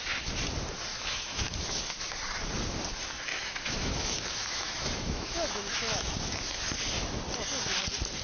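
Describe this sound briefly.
Footsteps crunching through deep, soft snow, with wind buffeting the microphone in irregular low rumbles.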